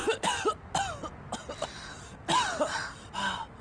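A person coughing repeatedly in short, rough bursts.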